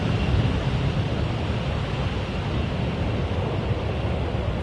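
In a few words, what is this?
jet airliner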